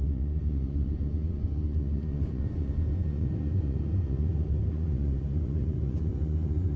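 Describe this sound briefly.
Boeing 737-700's CFM56-7B jet engines at takeoff power, heard inside the cabin as a loud, steady low rumble with several steady tones over it, through the takeoff roll and liftoff.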